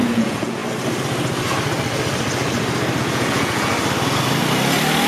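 City bus running, heard from inside the cabin: a steady rumble and road noise, with an engine tone that rises and then levels off near the end.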